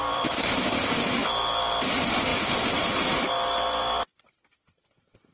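Pneumatic air hammer rattling against the rusted cast iron steering-box bracket of a 1954 VW bus, in one continuous run that changes tone a few times as it is worked, then stops suddenly about four seconds in.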